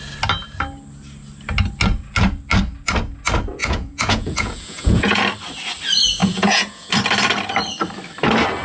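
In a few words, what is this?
angle grinder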